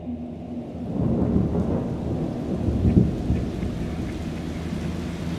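Thunder rumbling over steady rain, swelling about a second in and peaking around three seconds before settling. A low steady drone runs underneath.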